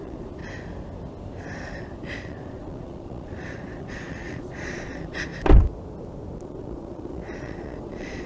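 A person breathing hard in short, uneven breaths, then a single loud, sudden thump about five and a half seconds in; two more breaths follow near the end.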